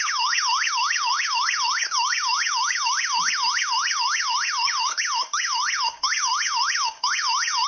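Built-in siren of a Digoo HAMB PG-107 alarm panel sounding its SOS panic alarm. It is a loud, fast warble that sweeps down and up in pitch about four times a second, drops out briefly a few times in its second half, and cuts off suddenly at the end.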